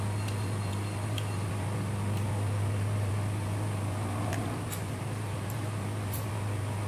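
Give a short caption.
Steady low electrical hum with a constant hiss, as from a fan motor, unchanging throughout.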